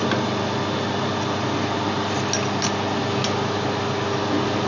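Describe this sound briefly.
Steady mechanical hum of workshop equipment, with a handful of sharp light metallic clicks and taps as a four-jaw lathe chuck is turned by hand and its jaws are adjusted against a dial indicator.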